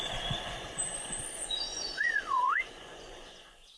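Open-field ambience: a steady low rush of wind on the microphone with faint high bird chirps. About two seconds in, a bird gives one clear whistled call that dips and rises again in pitch, the loudest sound. The sound fades out near the end.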